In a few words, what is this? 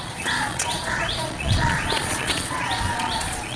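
bird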